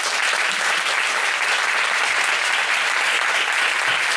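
Audience applauding, many hands clapping at once in a steady, even stream.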